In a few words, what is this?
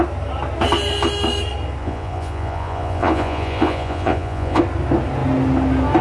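spoon stirring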